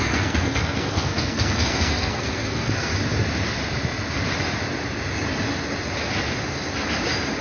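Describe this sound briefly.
Autorack freight cars rolling past on steel rails: a steady rumble of wheels with repeated clacking over the rail joints, and now and then a brief high wheel squeal.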